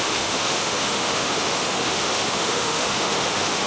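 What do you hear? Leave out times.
Heavy rain falling in a steady, dense hiss.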